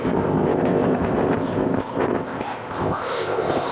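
Wind buffeting the microphone, mixed with indistinct voices.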